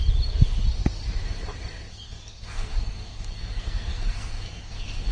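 Outdoor ambience by a pond: faint, scattered bird chirps and a steady high insect-like whine, over a low rumble. A couple of small clicks sound about half a second in.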